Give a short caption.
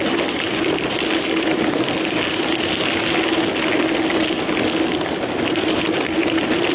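Mountain bike rolling fast over a loose gravel track, heard from a handlebar camera: a loud, steady rush of tyre crunch and wind noise, full of fine gravel clicks.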